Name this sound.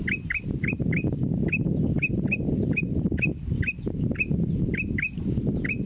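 bulbul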